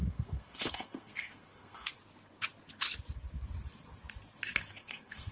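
Cardboard box and plastic packaging being opened by hand: an irregular string of sharp clicks, scrapes and crinkles, with dull low thumps as the pieces are set down and moved.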